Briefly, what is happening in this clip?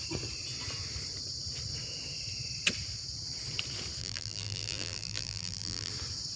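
A steady, high insect drone of crickets or cicadas.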